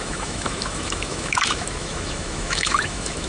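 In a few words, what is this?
water splashing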